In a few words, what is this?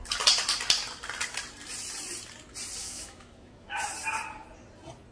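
spray can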